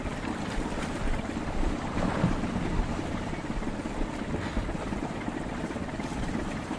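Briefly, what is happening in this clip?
Sea ambience: a steady rushing of wind and waves, rising and falling slightly in loudness.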